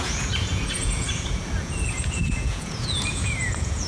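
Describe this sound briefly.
Outdoor ambience: a steady high-pitched insect drone.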